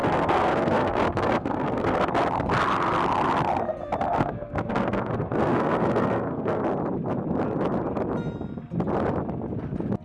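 Wind buffeting the microphone in loud, irregular gusts, easing a little about three and a half seconds in.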